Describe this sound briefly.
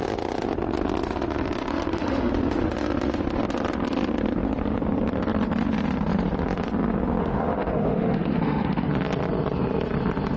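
Steady, loud roar of a Delta IV Medium+ (4,2) rocket in ascent: its RS-68 main engine and two strap-on solid rocket motors firing as it climbs away.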